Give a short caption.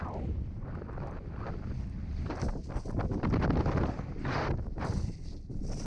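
Wind buffeting an action-camera microphone as a snowboard rides through deep powder snow.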